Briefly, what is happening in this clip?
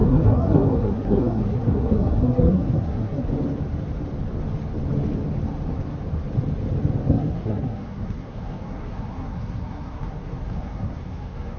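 Thunderstorm.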